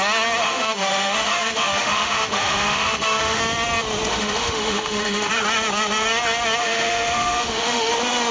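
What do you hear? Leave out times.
Onboard sound of a TM KZ10 125cc two-stroke shifter kart engine at racing speed, its pitch climbing hard under acceleration and dropping back again and again as the kart brakes into corners and pulls out of them.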